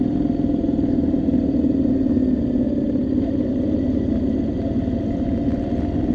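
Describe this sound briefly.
Moto Guzzi V7's air-cooled V-twin running steadily under way, its pitch rising and falling gently with the throttle.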